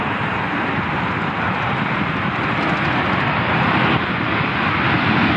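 Boeing 737-800's CFM56 jet engines running as the airliner rolls out along the runway after landing, a steady rush that grows slowly louder as it comes closer.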